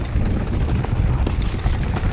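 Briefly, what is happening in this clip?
Wind buffeting the action camera's microphone as a mountain bike descends a rough dirt trail, with the tyres running over dirt and rocks and the bike knocking and rattling over the bumps.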